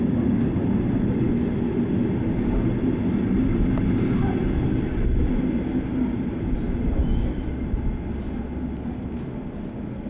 Wannsee, Deutschland - Sbahn-Stop
on track, waiting